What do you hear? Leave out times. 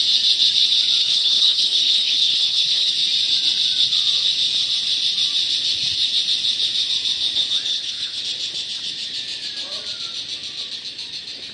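Chorus of insects such as cicadas or crickets.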